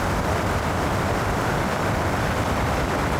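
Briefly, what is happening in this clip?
Steady rush of wind and tyre noise from a vehicle driving at speed, with no engine note standing out.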